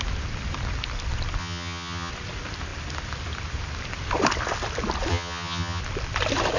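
Steady rain pattering on the lake and on the angler's rain gear, a fine scatter of drop ticks, with two louder rushes of noise about four and a half and six and a half seconds in.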